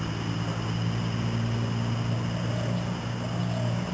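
A steady low mechanical hum, like an engine running, with a faint steady high whine above it.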